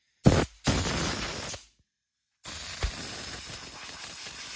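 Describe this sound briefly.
Compressed-air blow gun blasting dirt off a race car's tube chassis in a series of hissing bursts, some short blips.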